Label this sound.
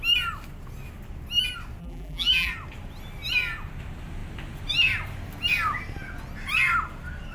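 kitten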